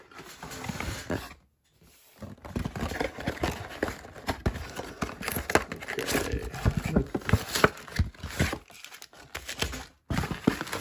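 A cardboard trading-card box being opened by hand and the foil card packs inside handled: a run of cardboard rustling and scraping with light knocks on a wooden table.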